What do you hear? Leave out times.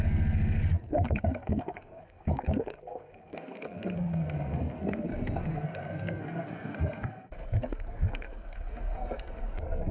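A diver breathing through a regulator underwater.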